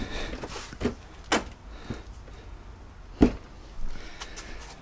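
A removed plastic front bumper cover from a Ford Flex being shifted and rolled over on a concrete driveway by hand. There are several separate knocks, the loudest about three and a half to four seconds in.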